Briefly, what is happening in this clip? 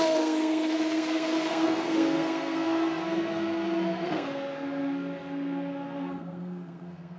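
Ferrari XX-programme race car's V12 at full throttle on a wet track.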